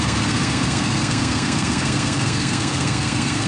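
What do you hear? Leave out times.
Gravely garden tractor engine running steadily and loud, close by.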